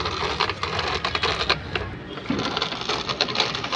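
Plastic toy truck pushed by hand, its plastic wheels rolling and rattling over a wooden plank with many light, irregular clicks.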